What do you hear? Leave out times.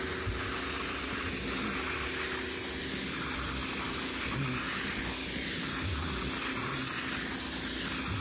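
Upholstery extraction tool drawn over sofa fabric in repeated strokes: a steady hiss of suction and spray through the hose and wand over a steady machine hum. The hiss dips briefly several times between strokes, and there are two sharp clicks.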